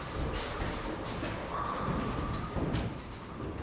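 Bowling alley din: a continuous rumble of balls rolling on wooden lanes, with several sharp knocks, the loudest about three seconds in, and a brief whine around two seconds in.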